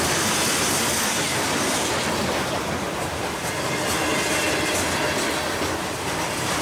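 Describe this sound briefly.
Freight train's covered hopper cars rolling past close up: steady, loud rolling noise of steel wheels on the rails.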